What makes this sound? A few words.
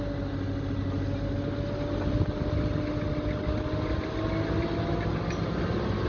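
dump truck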